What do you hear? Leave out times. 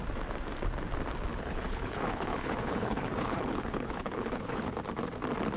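Heavy rain pouring down, a dense steady hiss of drops.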